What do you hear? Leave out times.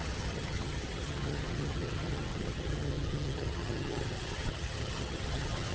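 Heavy rain falling steadily on a city street, with road traffic going past.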